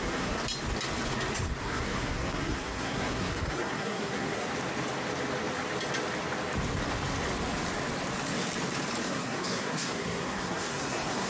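Chicken deep-frying in a cauldron of hot oil: a steady, dense sizzle, with a few sharp clicks.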